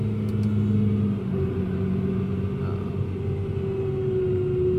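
Tractor engine running, heard from inside the cab, a steady low drone. Its note shifts about one and a half seconds in and then sinks slowly.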